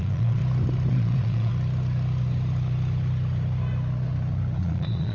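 Ferrari 458 Speciale's V8 running steadily at low revs as the car pulls slowly away, a constant low hum with no revving.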